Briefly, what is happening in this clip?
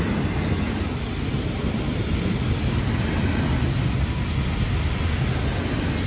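Double-stack intermodal container train passing close by: a loud, steady rumble of steel wheels on rails and well cars rolling past without pause.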